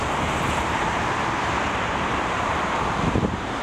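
Steady city street traffic noise: a constant wash of passing cars with a low rumble underneath.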